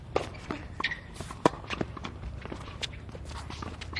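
Tennis ball being struck by racquets and bouncing on a hard court: a string of sharp, irregularly spaced pops, the loudest about one and a half seconds in, with footsteps on the court.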